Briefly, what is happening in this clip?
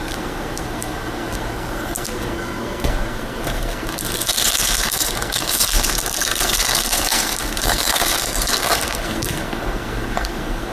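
A trading card pack's foil wrapper being pulled open and crinkled by hand.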